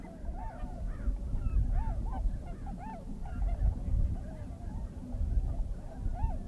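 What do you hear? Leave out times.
A large flock of tundra swans calling: many short rising-and-falling whoops overlapping throughout, with a low rumble underneath.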